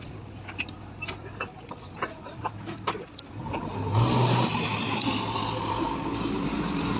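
JCB 3DX backhoe loader's diesel engine running, with scattered clicks and knocks, then revving up and working harder about three and a half seconds in.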